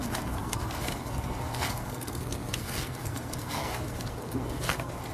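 Metal spoon stirring and scraping hot, sticky pine-resin sludge in a metal strainer: a string of irregular light scrapes and clicks over a steady low hum.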